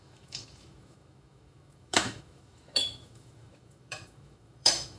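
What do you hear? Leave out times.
A metal spoon clinking and knocking against a glass dish, with a spice jar being handled.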